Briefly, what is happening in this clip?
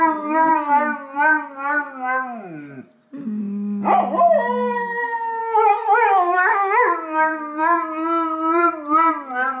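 Golden retriever howling in about five long bouts with short pauses between them. The first howl wavers quickly up and down in pitch, and the later ones slide downward. Short, steady low tones sound just before several of the howls.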